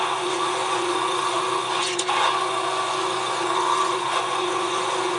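Drill press running with a brass cup wire brush scrubbing rust off a length of rebar rolled beneath it: a steady motor hum under a rough, rasping brushing noise. One sharp click a little over one and a half seconds in.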